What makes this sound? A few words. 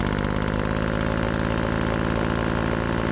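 engine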